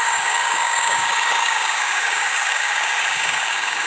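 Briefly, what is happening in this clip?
Remote-controlled tracked aircraft tug driving across the tarmac, its drive motors giving a steady high-pitched whine.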